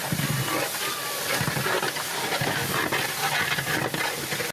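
Wood fire under a large cooking pot hissing steadily with scattered crackles, while a long ladle stirs the gravy in the pot. The sound cuts out for a moment near the end.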